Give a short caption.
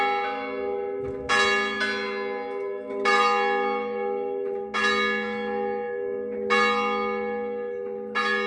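Church bells cast by Cavadini of Verona, swung full circle in the Veronese system, struck by their clappers with long overlapping ringing tails.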